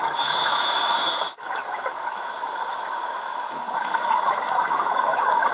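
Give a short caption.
Scuba diver's regulator breathing underwater.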